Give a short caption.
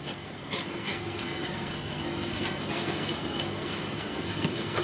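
A knife scraping the scales off an azukihata fish on a plastic cutting board: a run of small crackling ticks and scrapes over a steady hum.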